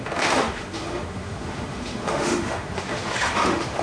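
Soft rustling and breathy movement noises from two people shifting about, in a few short unpitched bursts about half a second in and again near the end.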